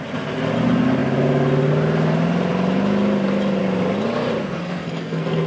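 Mercedes-Benz G-Class diesel engine pulling hard under load as the 4x4 climbs a steep dirt slope. It grows louder about half a second in and rises slowly in pitch, with a brief surge and dip partway through.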